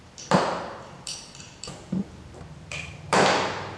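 Allen wrench and screws clinking against the metal side cover of a 100cc two-stroke bicycle engine as the cover is unscrewed: about five sharp metallic ticks and taps with short ringing, the one about half a second in and the one near the end louder.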